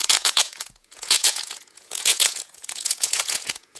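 Clear plastic cellophane wrapping on a pair of paperback planner books crinkling in the hands as it is pulled open, in about four loud bursts with short pauses between.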